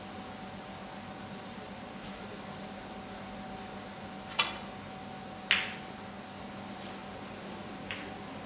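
Snooker shot: a click of the cue tip on the cue ball, then about a second later a louder, sharper click of the cue ball striking an object ball, with a fainter ball click near the end. A steady hum runs underneath.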